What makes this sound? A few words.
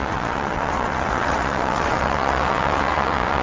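car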